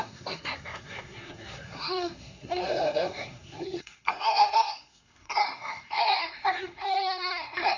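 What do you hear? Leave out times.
High-pitched laughter in repeated short bursts.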